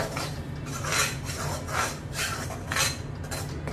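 Steel slotted spoon scraping and stirring thick besan paste roasting in ghee in a metal kadhai: repeated rasping strokes against the pan, about one every half-second to second, over a steady low hum.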